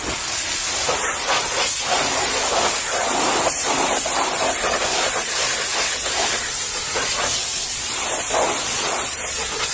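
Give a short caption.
High-pressure washer jet hissing steadily as it blasts a truck trailer's tyres and steel wheel rims, water spattering off the rubber and metal. The splash grows fuller in the latter part.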